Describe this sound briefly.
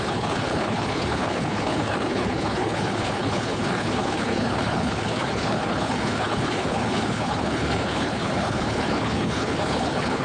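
Cessna 172's piston engine and propeller droning steadily in cruise, heard from inside the cabin with loud, even engine and air noise.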